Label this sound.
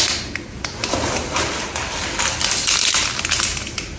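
crinkling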